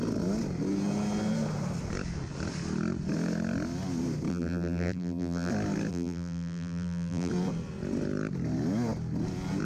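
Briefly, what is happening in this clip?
Dirt bike engine under way, its revs rising and falling again and again as the rider works the throttle and shifts.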